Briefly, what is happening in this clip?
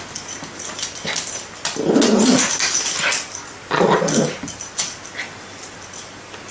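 A small dog making short, low vocal noises in about four bursts while mouthing and shaking a plush toy.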